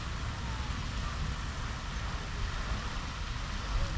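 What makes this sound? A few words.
fountain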